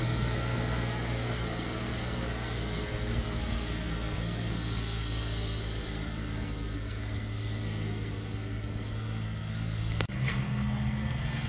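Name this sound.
engine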